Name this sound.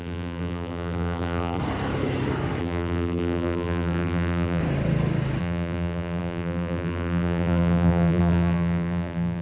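engine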